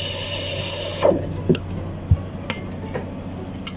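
Drink-making machine in a café running with a loud hiss that cuts off about a second in, with a short falling tone as it stops. Then comes a string of about six sharp knocks and clicks of equipment being handled.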